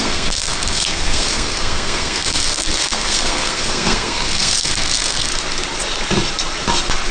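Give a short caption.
A hand squishing ripe bananas and rubbing them into grated coconut, jaggery and roasted rice flour in a pan: irregular squelching and crumbly rustling, with a couple of sharp clicks.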